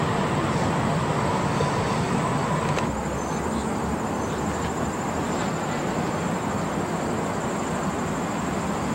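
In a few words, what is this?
diesel locomotive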